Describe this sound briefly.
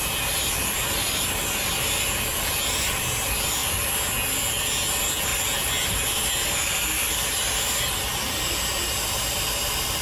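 Flawless 18K gold facial hair remover's small battery motor running with a steady, faint buzzing whir as the trimmer is worked over the skin of the neck.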